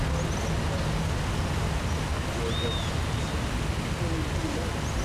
Rua 15 de Novembro, Curitiba, Brazil
Sunday morning in the heart of downtown Curitiba, on the top of a building.